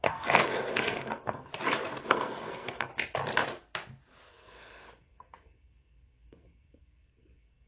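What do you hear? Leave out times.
Makeup brushes clattering against one another and the box as they are gathered into a storage box.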